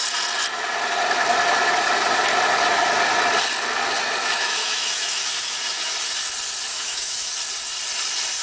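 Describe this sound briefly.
Inland DFS-100 ReefKeeper coral frag band saw running with a steady whine as its blade cuts through coral rock.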